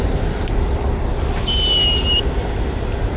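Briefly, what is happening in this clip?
Steady low rumble of highway traffic on the bridge overhead.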